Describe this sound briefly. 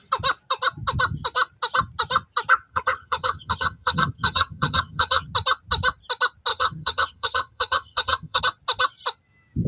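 Caged chukar partridge calling: a fast, even run of short repeated chuck notes.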